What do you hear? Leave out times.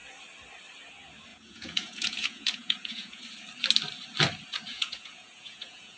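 Plastic-wrapped cheese packet crinkling in the hand and set down on a plastic refrigerator door shelf.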